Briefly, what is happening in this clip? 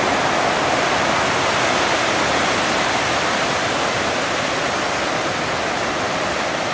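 Ocean surf, a steady rushing wash of waves breaking on the shore and against the rocks.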